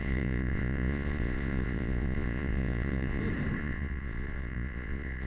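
Wind rushing over the camera microphone in flight under a tandem paraglider: a dense, steady low rumble with a steady high whistle over it.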